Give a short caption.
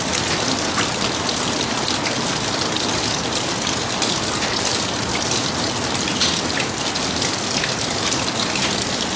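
Steady rain falling: an even hiss with many separate drop ticks scattered through it.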